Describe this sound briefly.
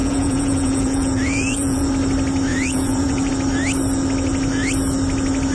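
Meimuna opalifera (tsukutsuku-boshi) cicada singing.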